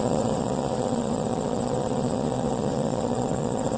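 A steady machinery hum, several pitches held level without change, with a faint high pulsing buzz above it.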